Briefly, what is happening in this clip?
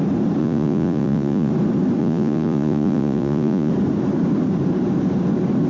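Steady, even cabin noise inside an Airbus A340-600 airliner: the low rushing hum of its four Rolls-Royce Trent 500 engines and the airflow, unchanging throughout.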